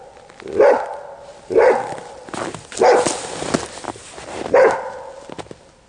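Hunting dog barking at a sable treed above it: single sharp barks about once a second, stopping a little before the end.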